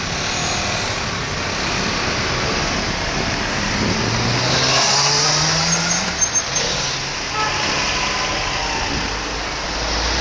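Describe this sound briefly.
City street traffic: cars and vans driving past close by, one after another.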